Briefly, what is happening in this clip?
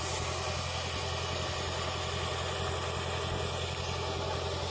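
An engine running steadily at idle, a low even hum with a fast regular pulse.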